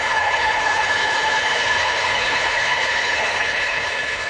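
Tupolev Tu-154M trijets taxiing, their Soloviev D-30KU-154 turbofans whining steadily with several high tones over a rushing noise, easing slightly near the end.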